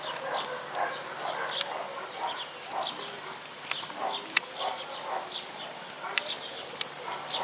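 A dog barking over and over, about two barks a second.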